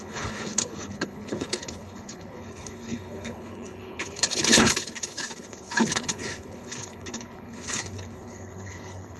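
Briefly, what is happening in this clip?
Irregular sharp slaps and knocks, about fifteen of them, as a white pigeon strikes at a person's hand held close to it.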